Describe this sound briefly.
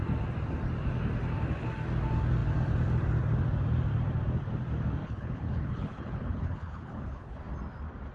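A road vehicle drives past.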